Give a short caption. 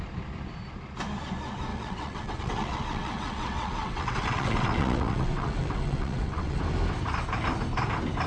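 International engine being cranked over and over, struggling to catch. It is hard starting after sitting, which the owner puts down to air getting into the fuel.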